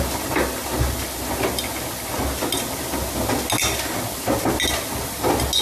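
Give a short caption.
Siemens iQ700 front-loading washing machine in its wash cycle: the drum turns with a low steady hum as wet laundry tumbles and sloshes in sudsy water, with many irregular clicks and taps.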